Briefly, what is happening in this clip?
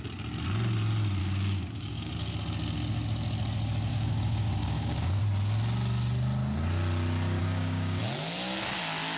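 Supercharged methanol-burning mega truck engine revving hard on the dirt track, its pitch climbing and dropping again and again as the throttle is worked on and off.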